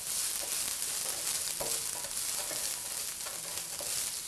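Minced garlic and ginger sizzling in hot oil in a wok, stirred with a wooden spatula that scrapes and taps against the pan now and then.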